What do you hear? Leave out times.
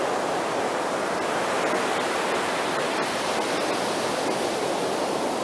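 Ocean surf breaking and washing up a sandy beach, a steady rush of noise.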